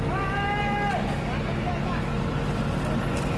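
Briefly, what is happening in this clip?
Asphalt paver's diesel engine running steadily.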